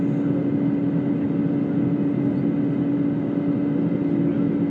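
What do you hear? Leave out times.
Airbus A320 cabin noise in flight during the descent: a steady engine drone with a constant low hum over the rush of air along the fuselage.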